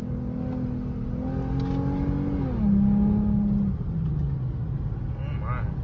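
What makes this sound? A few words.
car engine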